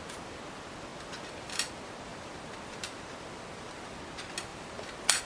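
A few short, sharp clicks and faint rustling as floral tape is stretched and wound around a thin wire stem by hand; the loudest click comes near the end.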